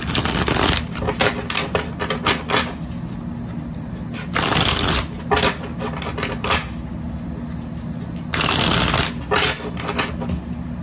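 A deck of tarot cards being shuffled by hand. Three quick rushes of flicking cards come a few seconds apart, each followed by a few taps and clicks as the deck is squared.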